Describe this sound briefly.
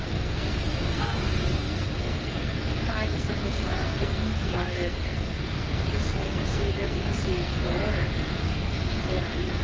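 Steady low rumble of a bus heard from inside the passenger cabin, with faint voices over it.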